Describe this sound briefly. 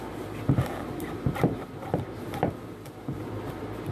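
Kitchen knife being forced down through the hard rind of a spaghetti squash stood on end, cutting it in half lengthwise. It gives a series of irregular knocks and thumps.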